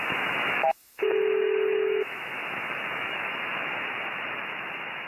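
Shortwave receiver hiss on an empty single-sideband air traffic control channel between transmissions. About half a second in there is a brief drop-out, followed by a single steady tone lasting about a second, and then the hiss goes on, fading toward the end.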